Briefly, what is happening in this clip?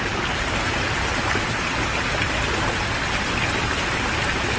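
Heavy mountain stream running: a steady, even rush of water that does not change.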